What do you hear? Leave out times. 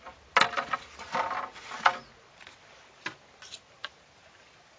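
Sharp knocks of bamboo poles being chopped and split by hand.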